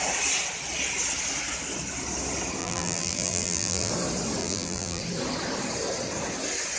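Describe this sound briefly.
Kärcher HD 6/15-4 Classic pressure washer's high-pressure water jet spraying onto a car's wheels and body panels: a steady hissing spray that swells and dips as the lance is moved over the car.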